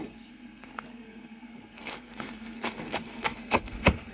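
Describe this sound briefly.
Kitchen handling of a plastic colander and a bag of frozen peas.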